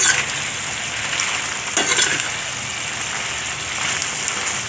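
Intestines and basil sizzling in a yellow spice sauce in a stainless steel frying pan while a spatula stirs them. The spatula knocks against the pan a few times, sharpest about two seconds in.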